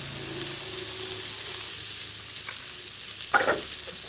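Silkworms roasting in oil in a pan over medium heat, sizzling steadily. Two sharp knocks come near the end.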